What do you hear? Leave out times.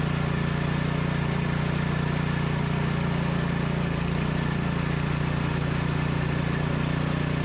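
MTD Powermore 270-XU single-cylinder engine of a Troy-Bilt Storm 2420 snowblower running at a steady, unchanging speed with no surging. Its cleaned and rebuilt carburetor has cured the surging.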